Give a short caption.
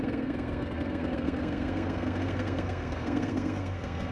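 GasGas EC 300 two-stroke enduro motorcycle engine running at low, steady revs as the bike rolls slowly.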